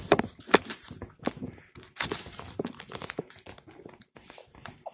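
Handling noise: a quick run of irregular knocks and clicks, loudest in the first second, thinning to fainter taps after about three and a half seconds.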